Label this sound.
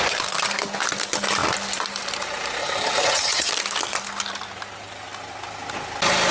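crushing toys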